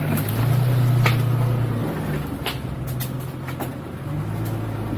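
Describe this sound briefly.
Jeep Cherokee XJ engine running steadily at low revs.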